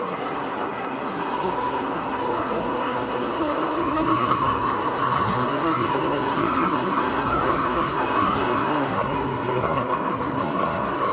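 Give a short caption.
Sur-Ron X electric dirt bike under way: its motor and drivetrain whine in several tones that rise and fall together as the speed changes, over a steady rushing noise. The bike's bearings are noisy, as the rider calls them.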